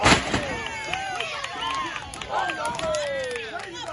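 One loud slam on the wrestling ring about a quarter of a second in, as a wrestler's body hits the canvas, followed by onlookers shouting and yelling over each other.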